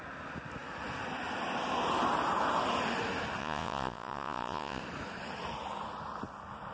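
A road vehicle passing along the bridge, its tyre and engine noise swelling to a peak about two and a half seconds in and then fading, with wind buffeting the microphone.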